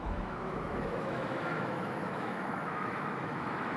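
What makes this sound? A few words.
rushing noise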